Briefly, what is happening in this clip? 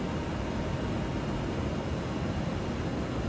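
Hurco TM-10 CNC lathe spindle running, spinning its empty three-jaw chuck: a steady whir with a faint constant whine.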